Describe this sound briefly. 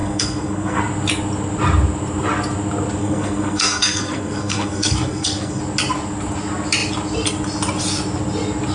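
Close-up eating sounds.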